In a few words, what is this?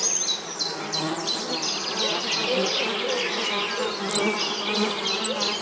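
insect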